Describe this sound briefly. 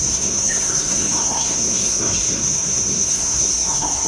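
Steady high-pitched drone of insects in forest scrub.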